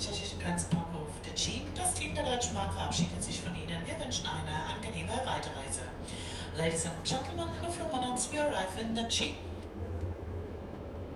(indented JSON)
{
  "title": "on the train 01814 Bad Schandau, Deutschland - Bahnimpressionen",
  "date": "2012-11-17 20:08:00",
  "description": "i started my own little 2nd Law World Tour from MUSE. chapter one VIENNA 19NOV 2012: On the train from berlin to vienna. at the end of germany...(pcm recorder olympus ls5)",
  "latitude": "50.91",
  "longitude": "14.17",
  "altitude": "132",
  "timezone": "Europe/Berlin"
}